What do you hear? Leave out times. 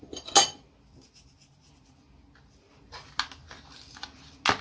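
Raw pork ribs being rubbed with dry seasoning and moved around in a white dish: irregular knocks and clicks of the ribs and fingers against the dish.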